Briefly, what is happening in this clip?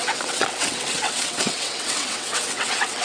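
An American Staffordshire Terrier puppy and a small tan dog play-fighting on grass: scuffling, rustling and mouth clicks, with a few short whining sounds.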